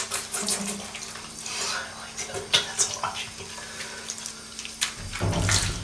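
Water from a handheld shower splashing and dripping in a bathtub as a wet cat is washed: scattered small splashes and drips over a faint steady hum, then a louder, low rushing from about five seconds in.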